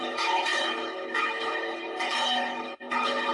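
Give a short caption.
Several swinging church bells from a four-bell ring tuned B-flat, E-flat, F and B ring together in a peal. Their strokes overlap in a dense, continuous clangour over the steady low hum of the larger bells.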